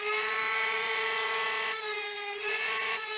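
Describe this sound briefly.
Small high-speed handheld rotary tool running steadily as it grinds the edge of an eye opening in a rigid tube, its whine dipping briefly in pitch several times as the bit bears on the work.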